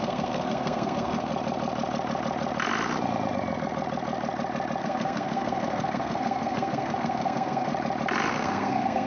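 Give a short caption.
Cummins ISB 260 hp turbodiesel engine running on a stand, idling steadily and revved up and back down about half a dozen times, its pitch rising and falling with each rev.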